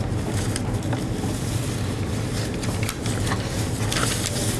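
Steady room noise through the podium microphone, with a low hum and scattered small clicks and knocks.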